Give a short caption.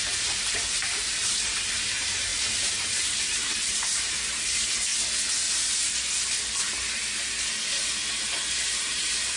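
Salon shampoo-basin spray hose running steadily, water hissing onto a client's hair and into the basin as the hair is rinsed.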